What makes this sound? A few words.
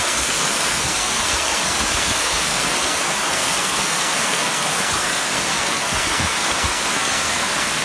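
creek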